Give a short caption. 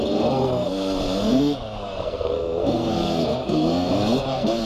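Yamaha YZ250 two-stroke single-cylinder dirt bike engine under way, revving up and falling back again and again as the throttle is opened and rolled off over trail bumps and turns.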